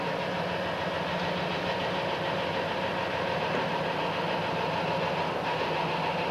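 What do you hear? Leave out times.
ST44 (M62) diesel locomotive's two-stroke V12 diesel engine running steadily at low power as the locomotive moves slowly off, with a steady whine on top of the engine sound.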